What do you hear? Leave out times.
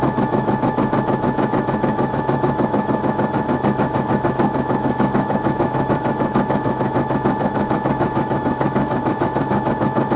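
Brother Disney M280D embroidery machine stitching out a design: a rapid, even run of needle strokes over a steady hum.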